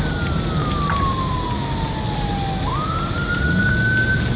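Emergency vehicle siren wailing. A single tone falls slowly for nearly three seconds, then swings back up and holds high, over a steady low rumble from the big fire.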